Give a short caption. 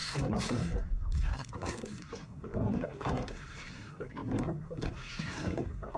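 Water lapping and splashing along a small boat's hull, with irregular knocks and a faint steady low hum underneath.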